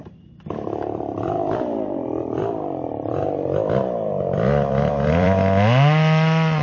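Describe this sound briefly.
Chainsaw felling a standing tree.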